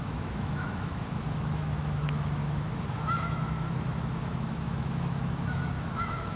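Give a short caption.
Canada geese give a few short calls while grazing, over a steady low background rumble.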